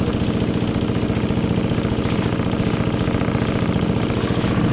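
Engine of a wooden motorboat running steadily under way, a fast even throb.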